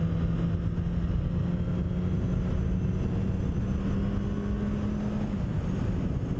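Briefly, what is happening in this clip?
Suzuki GSX-S1000's inline-four engine running under way.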